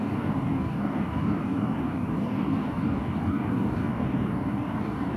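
Engine of a small cabin cruiser running steadily as the boat cruises slowly, a low, even drone.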